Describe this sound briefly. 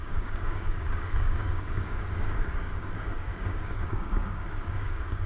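Wind buffeting the microphone of a camera riding on a moving mountain bike, a steady, gusting low rumble, with fainter road and tyre noise over the asphalt.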